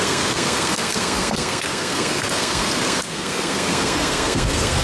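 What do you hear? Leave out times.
A steady rushing hiss with a few light clicks as lobster shells are pulled apart by hand.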